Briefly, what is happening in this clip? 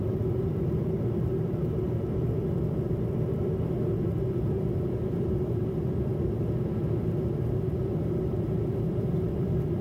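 Steady aircraft cabin drone in flight: engine and air noise, loud and unchanging.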